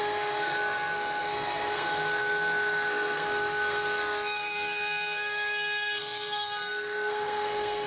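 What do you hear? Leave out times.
Table-mounted router spinning a bullnose bit with a steady high whine.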